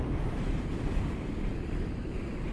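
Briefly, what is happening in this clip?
Wind rushing over the camera's microphone in flight under a tandem paraglider: a loud, steady rush, heaviest in the low end, that swells and eases with the airflow.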